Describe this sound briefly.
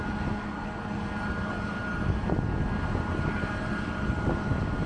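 Diesel engine of a high-reach demolition excavator running steadily with a constant hum.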